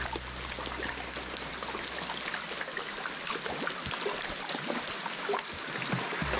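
Water splashing and trickling: a steady rushing hiss dotted with many small splashes and drips.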